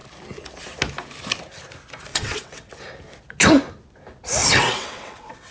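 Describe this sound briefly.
Pages of a graphic-novel book being turned and handled: light paper rustles and soft clicks.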